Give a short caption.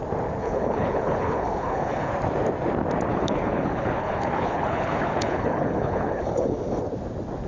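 Wind rushing over the camera's microphone while skiing downhill, mixed with skis running over snow.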